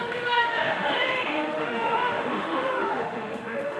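Voices talking over one another, a steady chatter of speech with no clear words.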